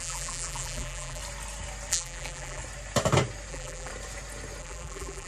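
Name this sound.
water tap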